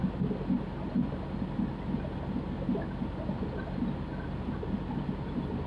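A quiet pause: a faint steady low hum with small, soft, irregular sounds on top.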